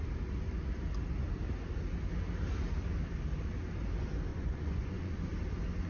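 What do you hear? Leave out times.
Steady loud rumble of a car driving at speed: road and wind noise, heaviest in the low end, with no change in pace.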